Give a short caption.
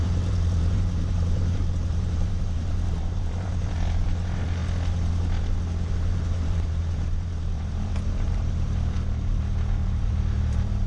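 Cessna 152's Lycoming O-235 four-cylinder piston engine running at low power while the aircraft taxis, heard from inside the cockpit as a steady drone.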